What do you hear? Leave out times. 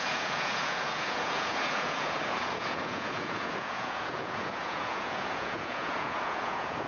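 Wide-body jet airliner's engines giving a loud, steady rush of jet noise.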